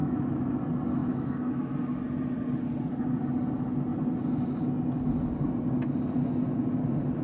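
Traeger pellet grill running at temperature, its fan giving a steady hum, with one faint click about two-thirds through.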